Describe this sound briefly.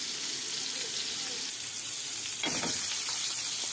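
Meat patties frying in hot oil in a steel pan, a steady sizzle throughout.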